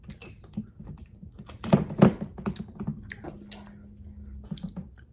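Scattered small clicks and taps from objects being handled at a table, with two louder knocks a little after one and a half seconds in.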